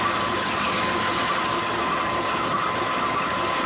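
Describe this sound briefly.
Diesel-electric freight locomotives running as they pull a train past at low speed: a steady engine sound with a constant high whine over it.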